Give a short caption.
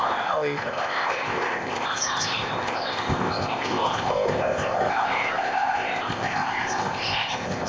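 Indoor basketball game: a ball bouncing on the court, sneakers squeaking and players and spectators calling out, echoing in a large hall.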